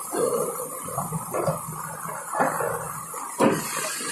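Muddy floodwater and debris rushing over a rubble-choked road, with a single sharp knock about three and a half seconds in.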